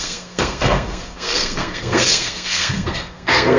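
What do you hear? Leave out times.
Cloth rustling and handling noises.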